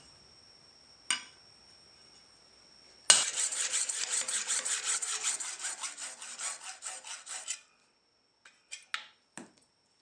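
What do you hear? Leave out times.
Hand hammer striking a steel punch into a brass bar on an anvil: sharp ringing blows, often two or three in quick succession with pauses between.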